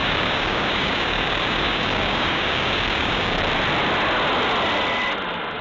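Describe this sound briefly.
Onboard microphone on a Traxxas E-Maxx RC monster truck driven at speed on its Novak brushless motor: loud, rushing wind and tyre noise with a faint electric motor whine.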